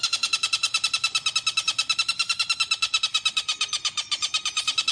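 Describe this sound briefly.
Oriental dollarbird (tengkek buto) calling in a continuous, very rapid buzzing chatter at a nearly steady pitch.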